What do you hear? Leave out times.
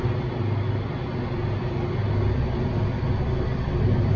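Thyssen elevator car travelling upward, heard from inside the cab: a steady low rumble and hum of the ride.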